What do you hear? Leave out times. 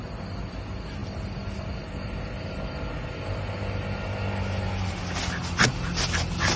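Night insects, crickets, trilling in one steady high-pitched note over a low steady hum.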